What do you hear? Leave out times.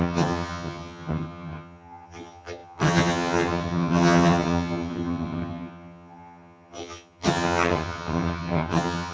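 Aerial firework shells bursting one after another, each sharp bang trailed by a long echo.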